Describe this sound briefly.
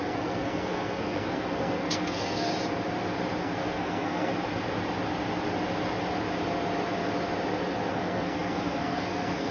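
Towboat's diesel engines running steadily: a constant low hum with a steady drone and no change in speed.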